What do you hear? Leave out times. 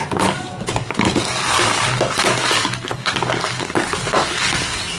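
Plastic pouch of bird egg food crinkling and rustling as it is handled and opened, in many short irregular crackles with brief rustling hisses.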